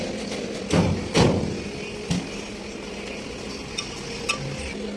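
Metal parts knocking against a tractor engine frame as they are handled: two loud knocks about a second in, a lighter one shortly after, and a few small clicks near the end, over a steady low hum.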